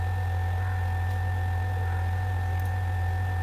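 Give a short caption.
Steady low electrical hum with two faint constant whining tones above it, and a few faint clicks.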